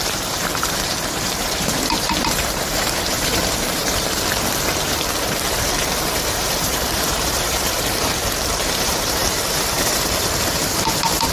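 Aloo matar pulao sizzling and steaming in an aluminium pot as the rice is turned with a wooden spatula, its cooking water just dried off. Three quick sharp knocks about two seconds in and five more near the end, the spatula tapped against the pot.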